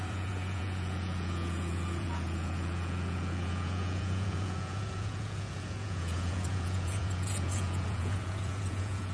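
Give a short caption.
Heavy diesel engine of earthmoving machinery running steadily with a deep, continuous drone.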